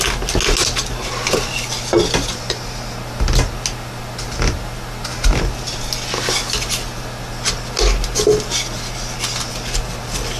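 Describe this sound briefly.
Small carving knife slicing and paring wood by hand in short, irregular cuts and scrapes, with a few sharper clicks.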